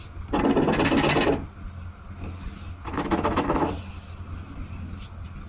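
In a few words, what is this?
scratch card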